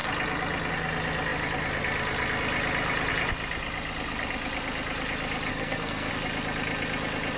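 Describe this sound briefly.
Kubota B2350 compact tractor's three-cylinder diesel engine idling steadily, with a few brief rushes of hiss over it.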